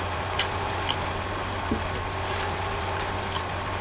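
A few faint, irregular light clicks over a steady low hum.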